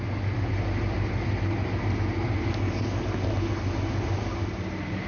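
Steady hum of koi pond filter-house equipment running, the circulation pump included, over a constant wash of moving water.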